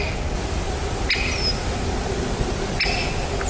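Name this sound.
woodpecker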